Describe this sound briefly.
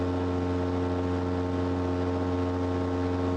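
Titan Tornado light aircraft's engine and propeller droning at a steady cruise setting, with no change in pitch or level.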